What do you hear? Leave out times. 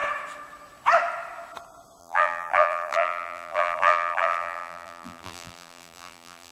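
West Siberian laikas barking at bay on moose: runs of rapid, high barks with short pauses between them, kept up throughout, holding the moose and marking where they are for the hunter.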